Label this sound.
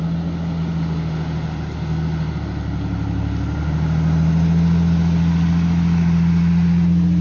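car engine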